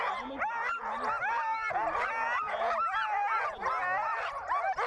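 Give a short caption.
Many sled dogs barking and yelping at once, overlapping without a break: the eager noise of sled dog teams waiting at a race start.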